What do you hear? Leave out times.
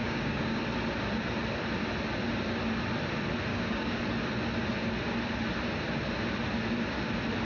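CO2 laser cutting machine running as it cuts thermo bimetal sheet: a steady hiss of rushing assist air over a low machine hum.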